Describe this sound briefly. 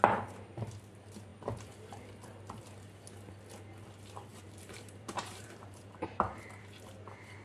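Hands kneading and folding oiled maida dough in a glass bowl, with a few sharp knocks from the bowl.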